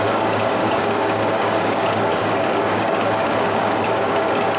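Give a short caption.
Metal lathe running steadily, its spindle and gearing whirring with a few steady tones, while a hand deburring tool is held against the spinning metal workpiece.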